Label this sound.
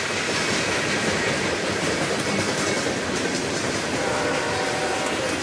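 freight train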